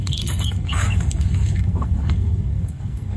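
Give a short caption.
An animal calling.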